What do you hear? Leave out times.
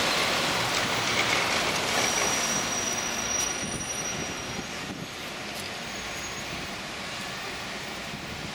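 Heavy road traffic on a city highway.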